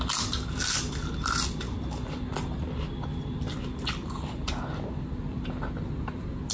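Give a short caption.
Close-miked chewing and crunching of a crisp papad with rice, with sharp crackles scattered irregularly.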